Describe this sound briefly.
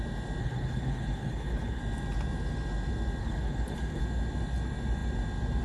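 Steady low rumble and hum inside a car's cabin.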